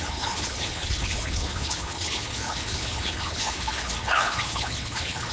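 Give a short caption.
Steady low outdoor hum with faint noise above it.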